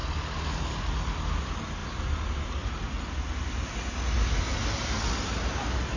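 Street noise of distant road traffic, a steady hiss over a heavy low rumble, swelling briefly near the end.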